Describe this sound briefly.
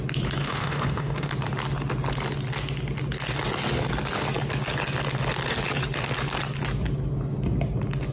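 Small cardboard box and its insert being handled and opened: scattered rustling, scraping and small knocks of cardboard.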